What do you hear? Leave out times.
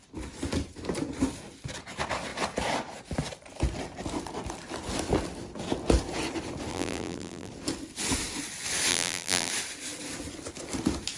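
Fabric storage boxes being handled and fitted into one another: irregular rustling and crinkling with small knocks.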